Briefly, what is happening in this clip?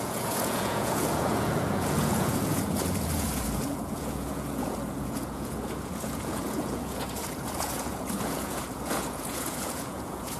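Tugboat's diesel engine running on the water, under wind buffeting the microphone.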